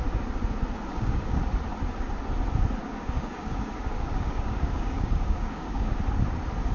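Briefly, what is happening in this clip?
Steady background noise with an uneven low rumble underneath and a faint steady hum, picked up by an open microphone.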